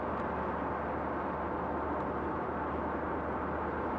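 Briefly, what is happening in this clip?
Steady road and engine noise inside a moving car's cabin: tyre roar over a low engine hum.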